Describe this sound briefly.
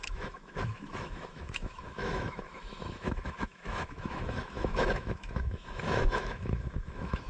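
Wind gusting on the microphone and sea water splashing around the boat on open water, with a faint steady whine underneath.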